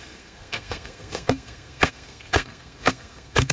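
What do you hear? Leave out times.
A machete-like blade chopping wooden stakes.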